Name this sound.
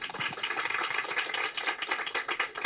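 applause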